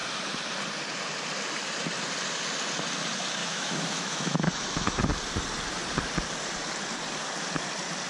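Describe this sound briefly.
Mountain stream running over rocks, a steady rush of water, with a few short low rumbles and thumps now and then.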